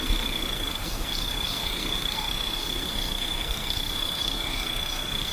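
Crickets: one steady, high, unbroken trill with a run of short, quick chirps repeating over it.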